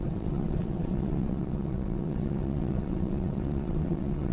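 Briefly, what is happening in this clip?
Airbus A321 cabin noise heard from a window seat: the engines running in a steady, unchanging drone over a low rumble, with a steady low hum.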